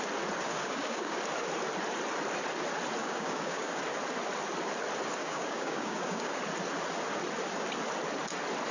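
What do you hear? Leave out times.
A shallow trout stream flowing, a steady rush of moving water.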